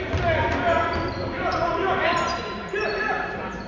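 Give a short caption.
A basketball being dribbled on a hardwood gym floor during play, with the voices and shouts of players and spectators echoing in the gym.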